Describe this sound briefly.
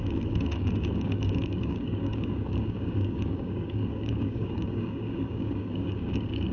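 Steady wind rumble on a bicycle-mounted camera's microphone and tyre noise on tarmac while riding uphill.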